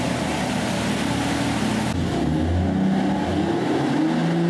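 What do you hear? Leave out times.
Golen 4.6-litre Jeep stroker inline-six running on an engine dyno, holding a steady speed.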